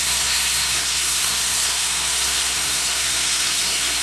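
Hilti 12V brushless impact driver running steadily under load, hammering as it backs a long screw out of a wooden log.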